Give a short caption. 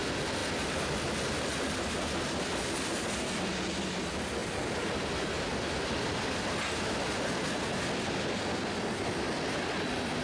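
A freight train's covered hopper cars rolling past: a steady, loud rumble and rattle of steel wheels on the rails.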